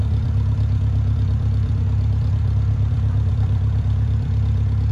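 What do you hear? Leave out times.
Tractor engine idling steadily at low revs.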